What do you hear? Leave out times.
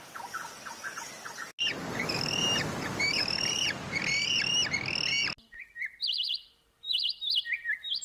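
A string of separate animal-sound clips cut one after another, with abrupt changes and short gaps.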